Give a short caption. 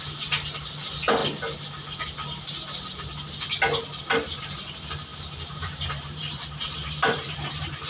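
Food sizzling in hot oil in a pan, a steady hiss. A metal spatula knocks and scrapes against the pan about a dozen times.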